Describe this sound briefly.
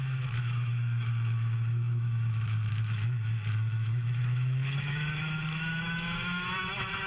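Racing kart engine heard from on board, its pitch climbing under acceleration and dropping off as the kart slows.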